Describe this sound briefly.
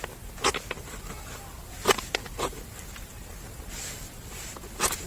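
A flint stone scraped hard along a metal fire-starter rod to strike sparks onto tinder: short, sharp scrapes, about eight of them at an irregular pace.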